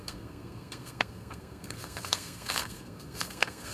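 Sheets of paper prints being handled and shuffled: a few light taps early on, then brief rustles about two seconds in and again near the end.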